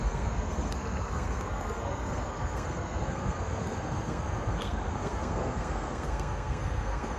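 Crickets chirping faintly in the trees and brush over a steady outdoor background noise.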